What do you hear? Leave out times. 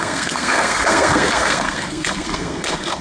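Shallow swamp water sloshing and splashing as hands grope in the mud for snails, with several sharp clicks and knocks scattered through.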